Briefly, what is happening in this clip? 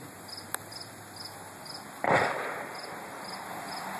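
Distant aerial firework shells bursting.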